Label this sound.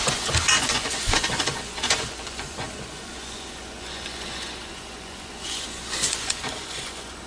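handling noise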